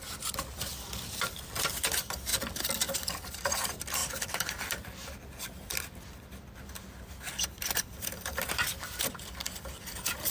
Sound effects > Other mechanisms, engines, machines
All sounds associated with a 35mm plastic microfilm scanner being loaded with microfilm, cranked, fast-forwarded and rewound. Actual research of vintage newspapers at a local library being performed for the recording.